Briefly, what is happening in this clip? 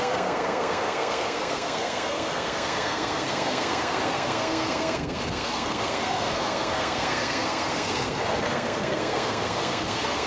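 Container freight train hauled by an EF66 electric locomotive passing through a station at speed without stopping. The wagons' wheels on the rails make a loud, steady rush.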